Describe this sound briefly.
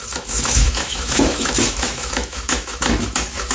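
Cucumber being sliced on a plastic mandoline slicer and an onion cut with a knife on a wooden board.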